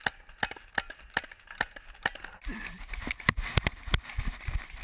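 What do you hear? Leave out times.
Paintball markers firing.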